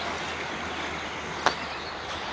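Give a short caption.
Outdoor evening ambience.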